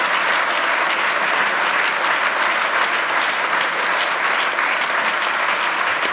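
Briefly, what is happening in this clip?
Large audience applauding.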